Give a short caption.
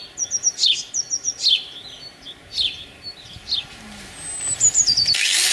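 A small bird chirps repeatedly in short sharp notes.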